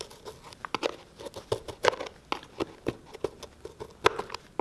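A knife blade scraping and picking caked dirt out from inside the metal cleat plate on the sole of an old baseball shoe, heard as a run of short, irregular scrapes and clicks.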